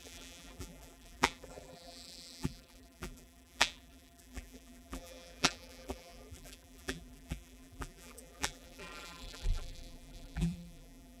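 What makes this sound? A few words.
clicks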